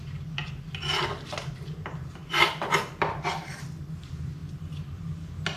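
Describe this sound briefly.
Kitchen knife cutting carrot strips into small pieces on a wooden chopping board: a run of short, irregular rasping strokes, over a steady low hum.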